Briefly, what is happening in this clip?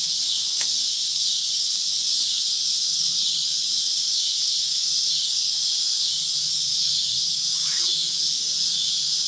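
Steady, high-pitched chorus of insects shrilling without a break, with a few faint ticks here and there.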